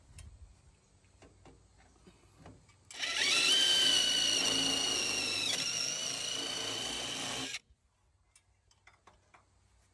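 A DeWalt cordless drill spins up about three seconds in and runs steadily for about four and a half seconds, drilling a rivet hole through the copper downspout elbow joint. It dips slightly in pitch partway through, then stops abruptly. Light handling clicks and knocks come before it.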